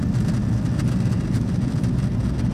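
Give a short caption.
Steady noise of jet engines and airflow inside an airliner's cabin, climbing shortly after takeoff, heaviest in the low range.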